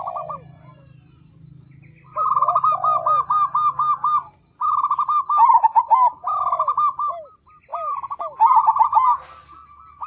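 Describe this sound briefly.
Zebra dove of the perkutut crossing type (a cross of local and Bangkok perkutut) singing.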